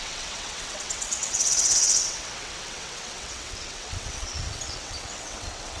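Forest ambience: a steady hiss, with a short, high, evenly pulsed trill about half a second in, faint high chirps after it, and low rumbles in the second half.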